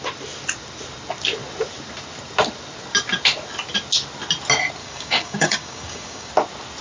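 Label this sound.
chopsticks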